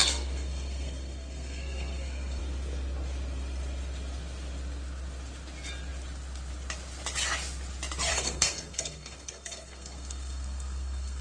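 Eggs and chopped onion sizzling as they fry in a pan, with a metal spatula stirring and scraping against the pan. A few sharper scrapes come about seven and a half to eight and a half seconds in.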